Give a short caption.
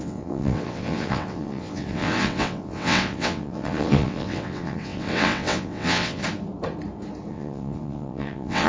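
Soapy green sponges being squeezed and squished by hand in a tub of dish-soap suds and water.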